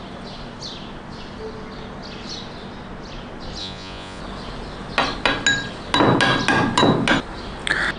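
Metal spoon clinking against a small ceramic bowl: a quick run of about ten clinks over two seconds, starting about five seconds in, as mayonnaise and grated garlic are stirred into a dressing.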